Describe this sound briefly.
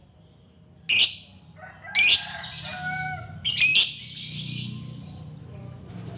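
Lovebird chirping with sharp, shrill calls.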